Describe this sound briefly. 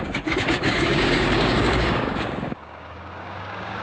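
A biplane's radial engine and propeller.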